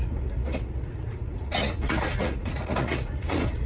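Items being handled and moved about on a shelf: a run of clatters and knocks starting just before the middle, the sharpest near the end, over a steady low hum.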